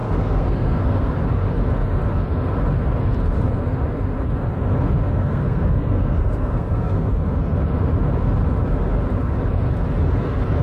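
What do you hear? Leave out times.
Steady low rumble of a car driving along a highway, with road and engine noise heard from inside the cabin.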